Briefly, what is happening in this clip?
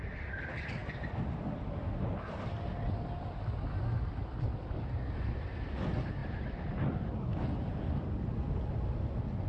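Go-kart engine running at racing speed through a series of corners, heard from onboard the kart, with wind buffeting the microphone.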